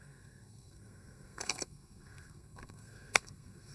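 Metal shaft sections of a cordless pole saw being pushed together by hand: a brief scrape, then one sharp click as the tube slides in until it hits its stop, with a few light handling clicks near the end.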